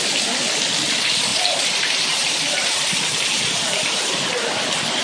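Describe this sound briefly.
Heavy rain mixed with hail pouring down steadily: a dense, even hiss of drops and hailstones striking the ground and rooftops.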